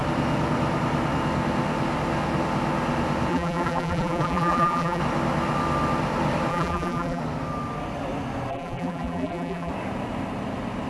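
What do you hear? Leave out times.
Heavy diesel engine of a self-propelled modular transporter running steadily.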